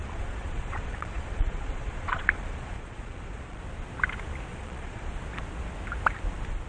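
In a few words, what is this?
magpie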